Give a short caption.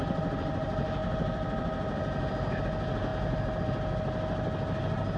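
Helicopter's turbine and rotor noise heard from inside the cabin.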